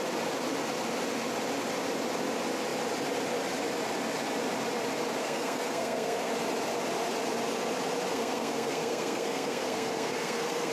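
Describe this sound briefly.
The two large drying blowers of an automatic rollover car wash, running at full speed and blowing a steady, loud rush of air over a just-washed car. This is the drying stage after the wash, with a faint even hum under the air noise.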